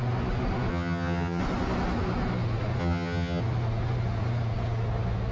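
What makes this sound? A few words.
bus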